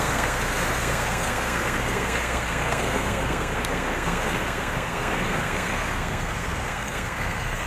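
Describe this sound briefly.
Choppy sea water washing against a concrete harbour pier, with wind on the microphone and a steady low hum underneath.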